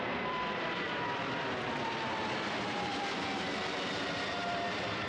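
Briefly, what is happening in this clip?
Boeing 777-300ER's two GE90-115B turbofans at takeoff power as the airliner climbs out directly overhead.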